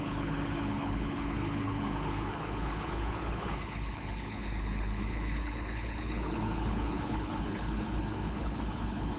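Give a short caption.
Heavy machinery diesel engine running steadily.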